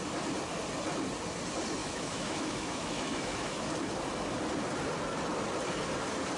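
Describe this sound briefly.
Two coupled TGV Euroduplex double-deck high-speed trainsets passing at speed.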